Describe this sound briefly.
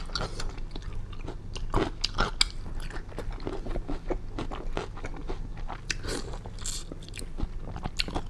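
Close-miked chewing and biting of shrimp: a dense run of irregular crunches and mouth clicks.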